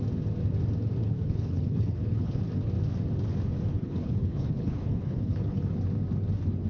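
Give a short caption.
Steady, loud rumble and hum of an Airbus A340-500's four Rolls-Royce Trent 500 engines, heard from inside the cabin as the airliner taxis.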